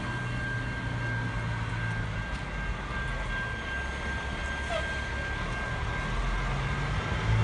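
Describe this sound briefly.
Diesel engine of a Peterbilt semi truck running at low speed as it creeps up a narrow street.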